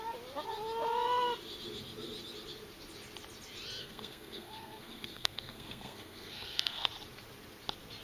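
A hen calling in long, drawn-out notes for about the first second and a half. Then it goes quieter, with faint high twittering of small birds and two sharp clicks.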